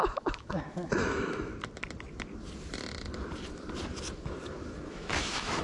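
A man's voice muttering briefly, then faint scattered clicks and rustling, with a breathy hiss about five and a half seconds in.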